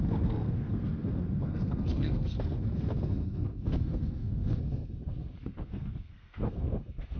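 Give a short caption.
Strong wind buffeting the camera microphone.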